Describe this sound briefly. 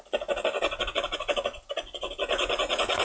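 Faber-Castell Albrecht Dürer Magnus thick-lead watercolour pencil scratching rapidly back and forth over paper as a large area is shaded in, faint.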